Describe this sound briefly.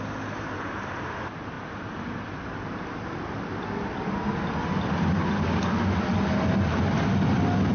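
Steady road traffic.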